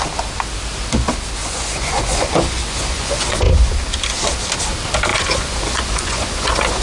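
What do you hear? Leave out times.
Irregular clicks, knocks and handling noise from cleaning inside a truck cab, over a low rumble.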